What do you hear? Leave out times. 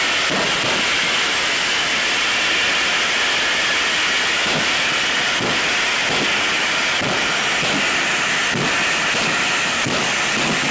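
Jet engine running loudly and steadily, a continuous hissing roar with no breaks.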